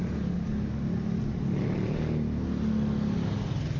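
Small motorcycle engine of a tricycle (motorcycle with sidecar) running close by as it overtakes, a steady engine drone that gets a little louder near the middle.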